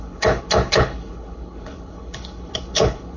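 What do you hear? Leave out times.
Knife chopping celery on a wooden butcher-block board.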